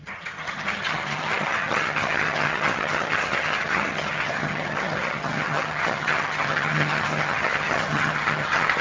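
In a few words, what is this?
applause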